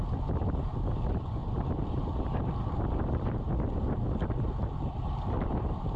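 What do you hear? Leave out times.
Steady wind rushing over the microphone of a camera on a road bike riding at about 20 mph, with road noise beneath.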